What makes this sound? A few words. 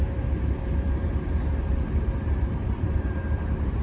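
diesel locomotive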